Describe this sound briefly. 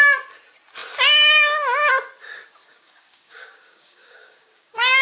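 Black-and-white domestic cat meowing at close range.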